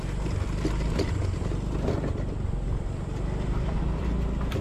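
Scooter riding slowly over a loose gravel road: the small engine running under steady wind rumble on the microphone, with a few faint clicks from the tyres on the stones.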